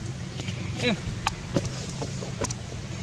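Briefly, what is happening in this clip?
Steady low mechanical hum, like a motor running, with scattered short sharp clicks over it.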